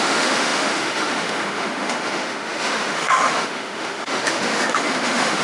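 Heavy rain falling steadily on a dome shelter tent's fabric, heard from inside. About two-thirds through, a metal utensil clinks sharply against a metal pot or bowl, with a brief ring.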